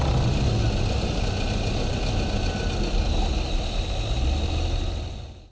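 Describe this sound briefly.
Engine bay of a 2019 Chevy Silverado at low speed: the engine running.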